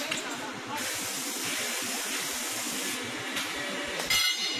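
Han Jie HC-380LR CNC tube bending machine working through a bend cycle, with a steady hiss. About four seconds in comes one loud, sharp clack with a burst of hiss.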